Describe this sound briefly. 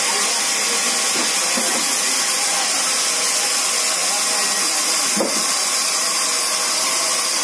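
Sawmill band saw running steadily, a constant loud whir with a high hiss.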